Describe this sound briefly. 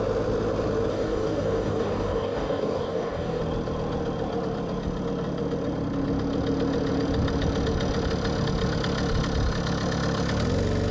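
1978 Puch Sport MK II moped's 50cc two-stroke engine running under way.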